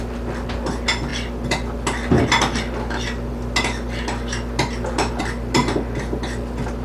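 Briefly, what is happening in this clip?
Kitchen knife chopping food on a cutting board: irregular sharp knocks of the blade striking the board.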